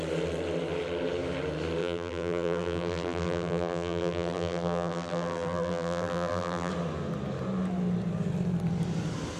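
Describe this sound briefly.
Speedway motorcycles' single-cylinder methanol engines racing, a loud continuous engine note whose pitch rises and falls in long sweeps.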